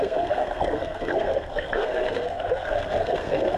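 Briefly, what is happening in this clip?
Steady rush of flowing river water, recorded underwater.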